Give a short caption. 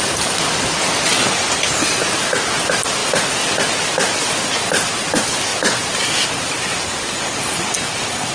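Shrimp soup simmering in a clay pot.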